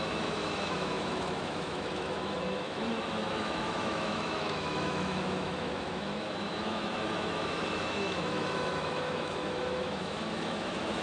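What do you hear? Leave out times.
Vorwerk Kobold upright vacuum cleaner running steadily with a motor whine.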